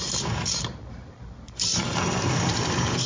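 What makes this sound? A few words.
robot motor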